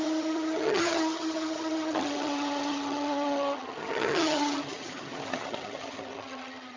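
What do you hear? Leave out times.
Dallara GP3 race car's V6 engine at racing speed, with a series of sharp gear changes as a car passes close.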